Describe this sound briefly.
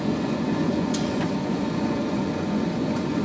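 Steady droning background noise at an even level, with a few faint clicks.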